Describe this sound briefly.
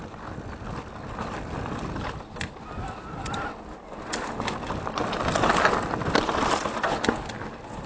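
Electric mountain bike rolling fast over a dirt singletrack: tyres crunching on the gravelly surface and the bike rattling and knocking over bumps, in an uneven, continuous clatter.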